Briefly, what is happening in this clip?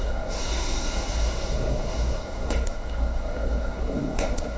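Steady low electrical hum.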